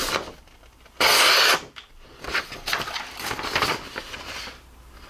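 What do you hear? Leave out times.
Fixed-blade knife with a 14C28N steel blade slicing through a hand-held sheet of printer paper.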